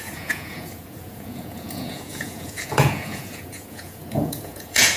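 Plastic case parts clicking and knocking as they are pressed onto a small circuit board: a few separate sharp clicks a second or more apart, the loudest near the end.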